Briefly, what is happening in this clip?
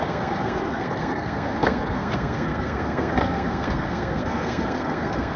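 Narrow-gauge railway carriages rolling past close by: a steady rumble of wheels on rail with scattered clicks from the rail joints.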